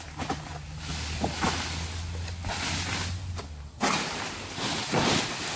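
Oil palm fronds rustling and crunching as a long-pole harvesting sickle (egrek) cuts and drags a frond down from the tree, with a sudden louder rustle about three and a half seconds in and more near the end.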